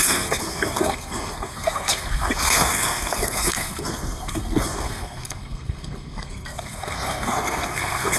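Wet mud splashing and sloshing as a young Asian elephant rolls and wallows in a mud pool, in irregular slaps and splashes, the loudest about half a second and about two and a half seconds in.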